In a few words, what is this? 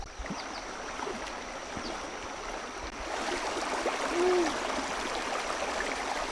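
stream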